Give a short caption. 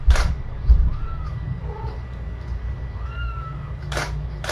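Young kittens mewing: short, high, squeaky cries that rise and fall, several times over.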